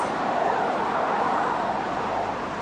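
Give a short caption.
Steady road traffic noise: a continuous rush of passing cars and buses.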